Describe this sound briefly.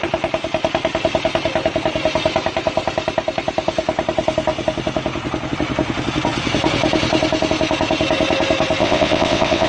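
Engine-driven table circular saw running with a steady, fast pulsing beat while a mindi (chinaberry) log is fed along its blade.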